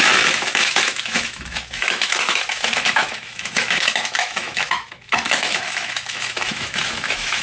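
Clear plastic wrapping crinkling and crackling as it is squeezed, pulled and twisted by hand in an effort to tear open a tightly sealed package, with a short break a little past halfway.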